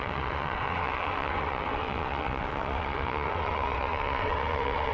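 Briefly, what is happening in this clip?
Twin jet engines of a Boeing 777-200ER, a loud steady rush that grows louder.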